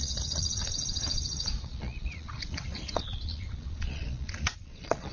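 A single .30-06 rifle shot from a Mossberg Patriot bolt-action, sharp and brief, about four and a half seconds in, with the recording dipping for a moment right after. Before it, birds chirp and a pulsing high buzz sounds in the background.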